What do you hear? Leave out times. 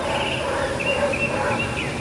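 Birds chirping: repeated short buzzy trills.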